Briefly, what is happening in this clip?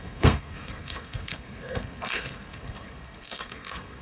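Cut-out adhesive vinyl being peeled and pressed down onto a plastic sheet: faint, short crackles and ticks at irregular intervals, a dozen or so in all.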